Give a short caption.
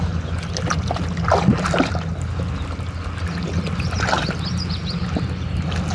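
A dog splashing and sloshing through shallow river water.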